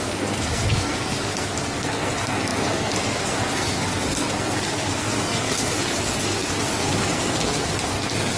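Heavy rain falling steadily, an even hiss of rain on surfaces with many scattered drop ticks.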